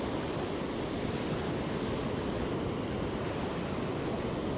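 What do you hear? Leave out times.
Ocean surf breaking and washing up a sandy beach in a steady, continuous wash, with wind on the microphone.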